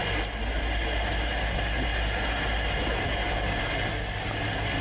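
LNER Class A4 steam locomotive standing at the platform, giving off a steady hiss of steam over a low rumble.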